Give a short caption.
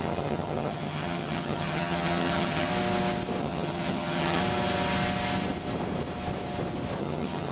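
John Deere 7450 self-propelled forage harvester chopping maize and blowing it into a trailer, with a John Deere tractor running alongside.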